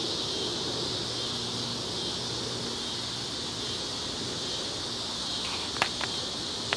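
A steady, high-pitched chorus of insects, with a faint low hum beneath. A few sharp clicks come near the end.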